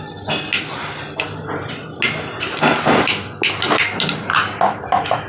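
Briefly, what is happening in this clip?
Mustard and fenugreek seeds popping in hot oil in a stainless steel kadai during a tempering (tadka).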